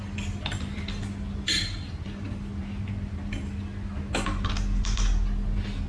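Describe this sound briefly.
A metal fork clinking and scraping on a ceramic plate of noodles, in scattered light clicks.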